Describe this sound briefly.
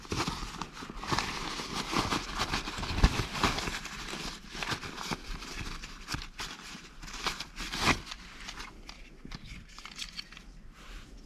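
Camping gear being handled: ongoing rustling and crinkling with scattered sharp clicks and knocks.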